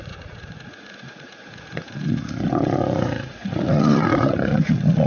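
Lionesses growling at a crocodile that has grabbed their kill, in two loud, rough outbursts that start about halfway in, with a brief break between them.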